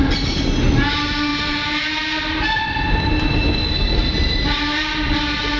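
Wheels of a Shay-hauled excursion train squealing steadily on the rails as it climbs: a held ringing squeal that breaks off briefly about half a second in and shifts to a higher set of tones for about two seconds in the middle. Under it runs the continuous rumble of the moving train.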